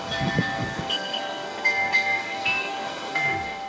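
Wind chimes ringing, metal tones struck at irregular moments and overlapping as they ring on, over a soft hiss of wind.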